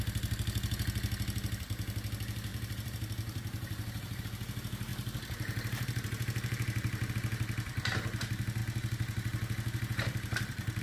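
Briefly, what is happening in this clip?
Chinese 110cc ATV's small single-cylinder four-stroke engine, rebuilt with a new piston and cylinder, running at idle.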